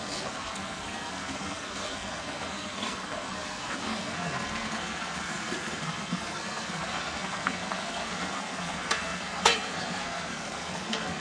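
Small stream running steadily over rocks, with one sharp click about nine and a half seconds in.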